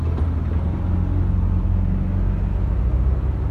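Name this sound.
rumble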